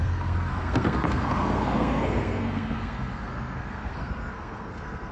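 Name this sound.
car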